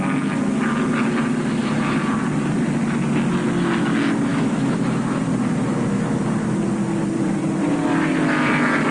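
NASCAR stock cars' V8 engines running past at caution speed in a steady drone. Twice the pitch falls slowly as a group of cars goes by.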